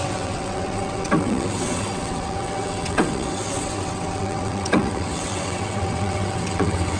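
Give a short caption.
Freeport SGS-1632AHD surface grinder running with its cross travel in feed at minimum speed: a steady machine hum with several fixed tones.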